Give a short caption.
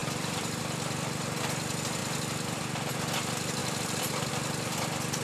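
Small engine of a water-well drilling machine running steadily as it drives the drill.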